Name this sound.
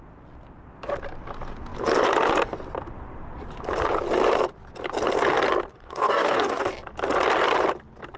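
toy truck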